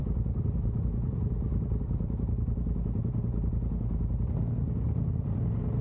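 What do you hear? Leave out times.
Side-by-side UTV engine running steadily on a rough off-road trail, with a few faint knocks.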